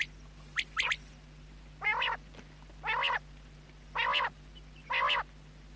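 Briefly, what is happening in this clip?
Quail (batair) calling, the kind of recording played as a lure in quail hunting: a long series of brief sharp notes, many in quick pairs, with a few longer wavering notes between them.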